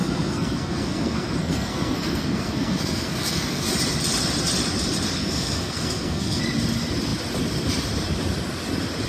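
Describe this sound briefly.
Union Pacific freight cars rolling past in a long train: a steady low rumble of steel wheels on the rails.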